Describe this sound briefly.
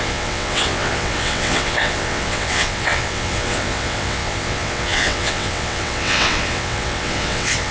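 A carving knife made from a modified Mora blade slicing basswood in short paring cuts. About a dozen brief cuts come at irregular intervals.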